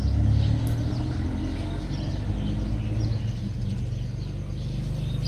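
Small birds chirping faintly here and there over a steady low rumble of outdoor background noise.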